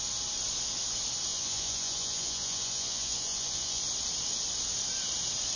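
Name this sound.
insects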